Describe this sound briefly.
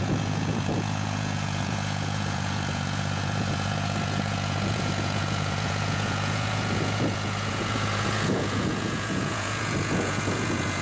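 Ford 3630 tractor's three-cylinder diesel engine running steadily under load while it drives a rotavator tilling soil.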